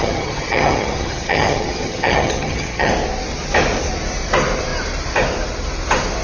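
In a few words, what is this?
footsteps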